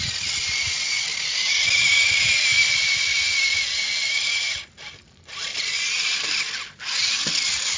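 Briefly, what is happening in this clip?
Small geared electric motor of a homemade toy tractor whirring at a high pitch.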